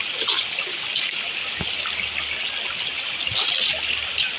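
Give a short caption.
Shallow stream trickling over flat rock, with scattered light clicks and scrapes throughout.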